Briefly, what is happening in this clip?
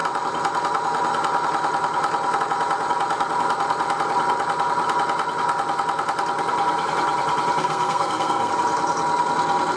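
Hand file rasping in repeated strokes across a metal locomotive buffer beam, filing the rivet heads down flush.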